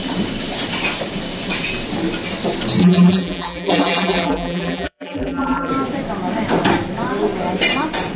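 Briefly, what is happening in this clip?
Ramen shop kitchen din.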